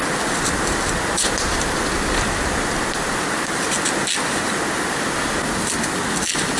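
A few sharp crunches and clicks as chunks of onion, zucchini and green pepper are pushed onto a wooden skewer, over a steady background hiss.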